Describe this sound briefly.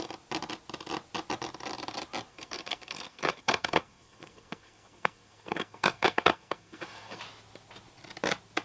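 Scalpel blade slicing through canvas tent wall: irregular runs of short scratchy strokes with pauses between.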